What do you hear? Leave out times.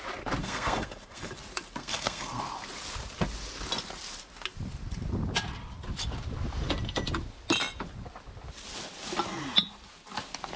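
Plastic garbage bags and packaging rustling and crinkling as hands rummage through a dumpster, with bottles and cans clinking and knocking against each other.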